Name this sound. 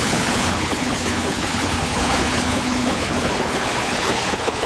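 passenger train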